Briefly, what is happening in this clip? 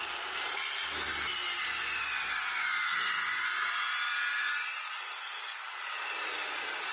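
Stanley 1510 W circular saw running and plunge-cutting down into a plywood board.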